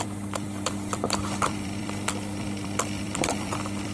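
A kitten gnawing a hard plastic ballpoint pen in a pen cup: irregular small sharp clicks of teeth on the celluloid-like pen, a quick cluster of them about three and a half seconds in. A faint steady electrical hum runs underneath.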